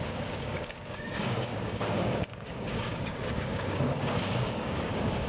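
Link-Belt 210 LX tracked excavator's diesel engine running under load as it swings and dumps a grapple-load of broken wooden house debris into a steel roll-off dumpster. The dropped timber and boards crash into the container in the second half, a loud continuous clattering rumble over the steady engine hum.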